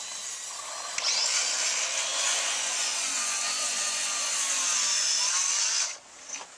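Cordless electric hand planer running and shaving a wooden plank, a dense hissing cut. A sharp click about a second in is followed by a louder cut that stops suddenly near the end.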